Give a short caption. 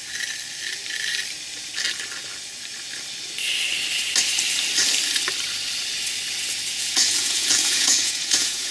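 Double-acting model steam boiler feed pump running on live steam.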